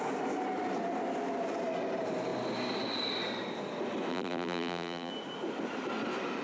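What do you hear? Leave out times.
SBB passenger train, a red electric locomotive hauling double-deck coaches, running along the station platform.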